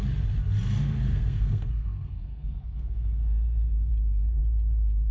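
1958 Cadillac's 365 cubic inch V8 heard from the exhaust at the rear: two quick revs in the first second and a half, then a steady, deep idle.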